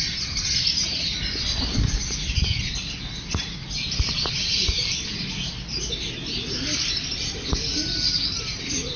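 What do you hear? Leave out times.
Teddy and Salara pigeons flapping their wings on a loft perch, in two flurries.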